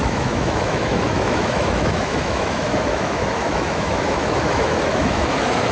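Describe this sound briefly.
Surf washing onto a sandy beach: a steady, even rushing of breaking waves and foam.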